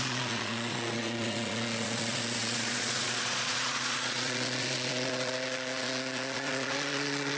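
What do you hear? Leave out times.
Several cars in turn accelerating through a corner on a wet race track, their engines rising in pitch as they pull away, over a steady hiss of tyres on the soaked asphalt.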